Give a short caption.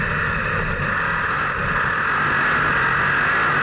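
360 sprint car's V8 engine running hard at racing speed, heard from an onboard camera in the cockpit, its pitch rising and falling slightly.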